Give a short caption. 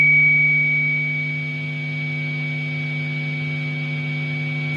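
A faint, steady hum built from fixed tones: a low hum under a thin, high whine.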